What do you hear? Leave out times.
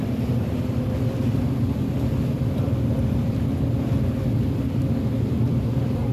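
A boat's engine running steadily under way, a low continuous drone.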